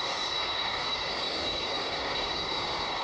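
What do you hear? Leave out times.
Boeing 787-8 Dreamliner's Rolls-Royce Trent 1000 turbofans running at taxi power.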